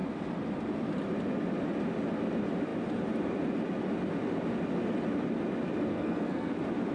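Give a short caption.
Airbus A320 cabin noise during the landing rollout.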